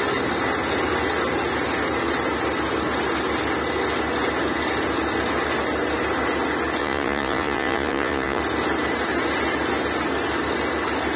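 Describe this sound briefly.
Truck-mounted borewell drilling rig running loudly and steadily while drilling.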